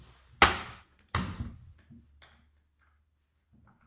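Hard plastic clacks and knocks as a Husqvarna 418 EL electric chainsaw is handled on a wooden tabletop. There are two loud, sharp clacks under a second apart, then a few lighter taps.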